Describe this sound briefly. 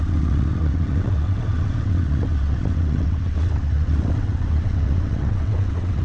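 Triumph Speed Triple 1050's inline-three engine running under a rider on the move.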